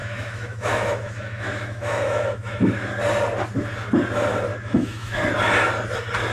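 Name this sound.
breathing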